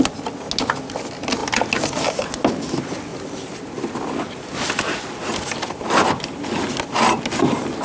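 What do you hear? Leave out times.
Irregular rustling, scraping and light clicks as a hood release cable is pushed and fed through the firewall and among the engine-bay hoses and wiring by hand.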